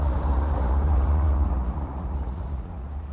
Vidovdanska cesta, Ljubljana, Slovenia - paved street
walk, people passing by, bikes, winds in tree crown, people talking, car traffic ...
Zahodna Slovenija, Slovenija, 9 April 2013